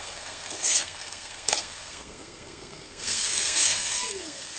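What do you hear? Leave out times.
Diced chayote squash frying in a wok with a faint steady sizzle, a spatula clinking and scraping against the pan several times as it is stirred.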